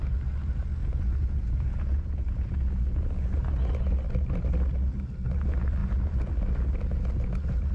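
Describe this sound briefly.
Mountain bike descending a rocky trail: a steady low rumble of wind over the camera microphone, with light rattling and clicks from the bike running over rocks.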